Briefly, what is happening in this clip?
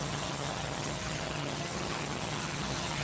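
Steady rushing outdoor background noise with no distinct sound standing out; no monkey calls are heard.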